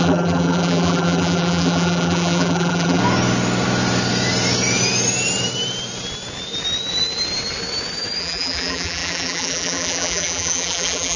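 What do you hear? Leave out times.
Microturbo Saphir gas-turbine air producer of a SEPECAT Jaguar starting up.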